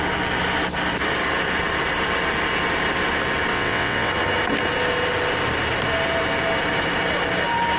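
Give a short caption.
Steady hiss and low hum from a consumer camcorder's own recording noise, broken by a few faint clicks and some brief faint tones.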